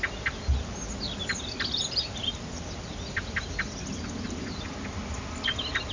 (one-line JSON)
{"title": "Parco Naturale Regionale Litorale di Punta Pizzo e Isola di Sant'Andrea, Italie - 30 minutes of sound pollution", "date": "2014-10-29 16:30:00", "description": "Acoustic Ecology:\n30 minutes of sound pollution (raw field recording)@ Parco Naturale Regionale Litorale di Punta Pizzo e Isola di Sant'Andrea, Italie\nZoom H4n (sorry !..)\n+ DPA 4060", "latitude": "39.99", "longitude": "18.01", "altitude": "6", "timezone": "Europe/Rome"}